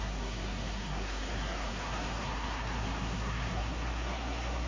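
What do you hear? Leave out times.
Heavy Hino diesel trucks passing on a rain-soaked road: a low engine drone over a steady hiss of rain and tyres on wet tarmac.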